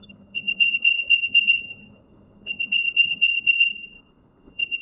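An unmodified Apple AirTag's built-in speaker playing its Find My locate sound: repeated runs of quick high-pitched chirps, each run fading away before a short pause and the next run.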